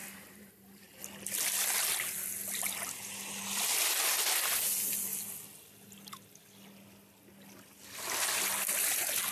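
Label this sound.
lake waves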